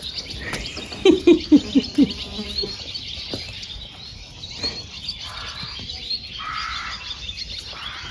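Wild birds chirping and singing in the background, with a quick run of four or five lower, louder calls about a second in.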